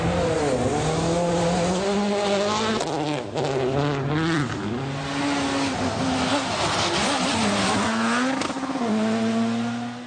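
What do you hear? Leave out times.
World Rally cars, a Citroën C4 WRC among them, driven flat out on gravel. Their engines rev hard, the pitch climbing and dropping with each gear change as the cars pass.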